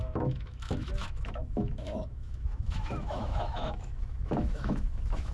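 Irregular knocks and thuds of building work, the loudest about half a second in, over a steady low rumble.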